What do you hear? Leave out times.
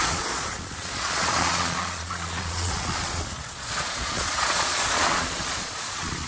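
Skis turning down a snow slope.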